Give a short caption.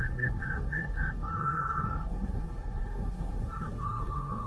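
A person whistling a tune in short phrases with little upward slides between notes, over the steady low rumble of a car on the road.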